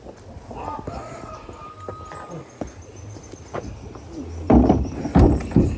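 Two hollow knocks a little under a second apart as an empty plastic crate is set into a pickup truck's bed.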